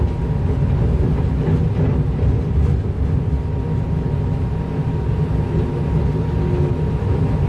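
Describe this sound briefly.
Train running along the track, heard from the driver's cab: a steady low rumble with a faint steady whine.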